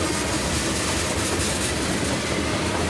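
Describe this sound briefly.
Freight train's covered hopper and tank cars rolling past close by: a steady, unbroken noise of steel wheels running on the rails.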